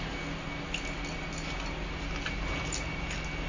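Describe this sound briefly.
Bangles clinking and jangling on the wrist as a hand mixes and squishes soaked rice in water in a steel bowl, with many small scattered clinks over a low rumble.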